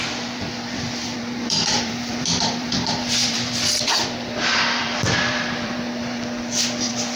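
Scattered knocks and clicks of movement in a small tiled room, the sharpest a single tap about five seconds in, over a steady low hum.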